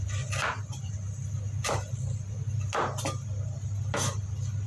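Cleaver chopping through slices of root spice on a wooden cutting board: about five sharp knocks, two of them in quick succession about halfway through. A steady low hum sits underneath.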